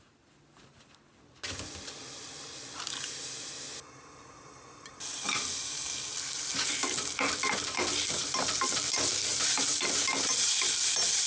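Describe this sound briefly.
Julienned vegetable strips sizzling in a pot while a wooden spatula stirs them, clicking and scraping against the pot.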